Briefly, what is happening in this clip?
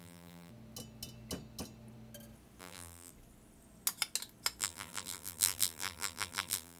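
Kitchen food preparation: a few knocks of a cleaver mincing garlic on a cutting board early on.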